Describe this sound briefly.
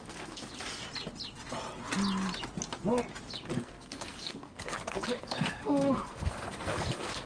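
Rustling, scraping and knocking as a heavy potted cactus, wrapped in a woven plastic shopping bag, is manhandled through a doorway, with a few brief grunts and exclamations.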